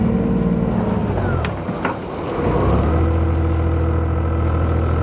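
A sailing yacht's inboard engine revving under throttle, easing off about one and a half seconds in with two sharp clicks, then revving up again and holding steady. These are short bursts of prop wash against the rudder that kick the stern over and turn the boat on the spot.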